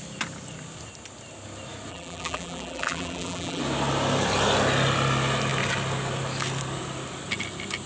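A motor vehicle passing by, its engine hum and road noise swelling to a peak about halfway through and then fading away. Two sharp clicks come about half a second in and about three seconds in.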